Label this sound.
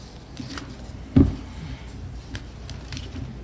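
people moving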